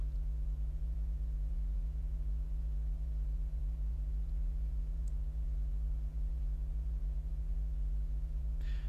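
Steady low electrical hum with faint higher overtones, unchanging throughout, typical of mains hum on the recording. A short breath near the end.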